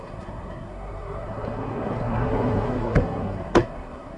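Scissors snipping through the foil of a small snack pack: two sharp snips about three seconds in, the second the louder, over a low rumble that swells and then fades.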